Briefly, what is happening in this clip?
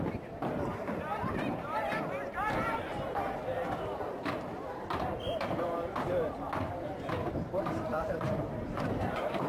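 Voices of players and spectators calling out across a lacrosse field, with sharp clacks and knocks of lacrosse sticks and ball striking, several times over.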